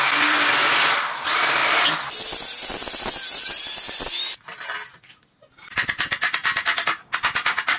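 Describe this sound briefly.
Galvanized sheet-steel strips being worked and handled: a few sharp clicks.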